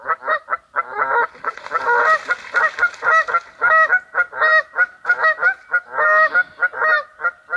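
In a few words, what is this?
goose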